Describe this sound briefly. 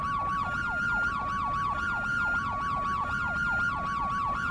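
European ambulance hi-lo siren.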